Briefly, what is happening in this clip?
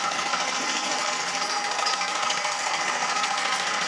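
Two electric demolition breakers, a 15 kg Hilti TE 1500 and a 30 kg DeWalt, hammering together without a break as their pointed chisels chip into concrete blocks.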